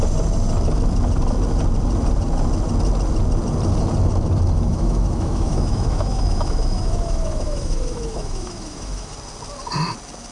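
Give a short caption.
Car driving, heard from inside the cabin.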